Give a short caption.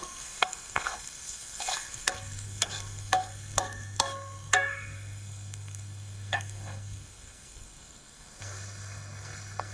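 Chopped onions sizzling in hot oil in a metal kadhai, stirred and scraped with a metal slotted ladle.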